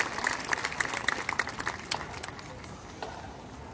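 Audience applauding, the clapping thinning out and dying away about two seconds in, leaving a low background of crowd voices.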